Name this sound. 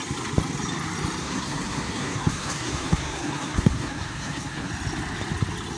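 engine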